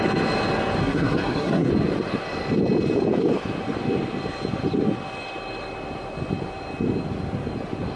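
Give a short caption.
SSR G-class diesel locomotive G514, trailing at the rear of a loaded container freight train, running away: a steady engine drone with high whining tones that fades as it recedes.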